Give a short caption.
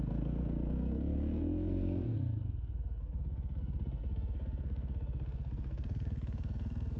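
Dirt bike engine running hard on a trail ride, its pitch rising and falling with the throttle as the rider works through the terrain.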